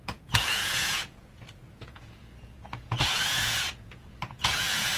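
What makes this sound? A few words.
electric screwdriver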